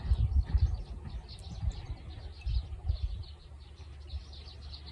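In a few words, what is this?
bird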